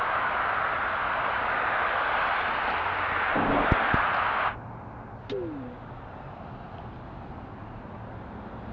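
Roadside traffic noise, a steady hiss of passing cars. About four and a half seconds in it drops sharply and turns muffled, the higher sounds cut away, as the Jabra Elite 4 Active's active noise cancelling takes effect. A brief falling tone follows just after the drop.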